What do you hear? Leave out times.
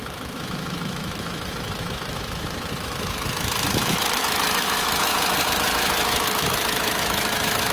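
Toyota Dyna truck's diesel engine idling steadily.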